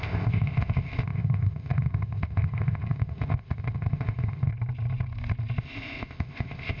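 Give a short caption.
Off-road vehicle engine running steadily as it drives along a sand track, a constant low drone with a rough rumble over it and a higher engine note that comes and goes.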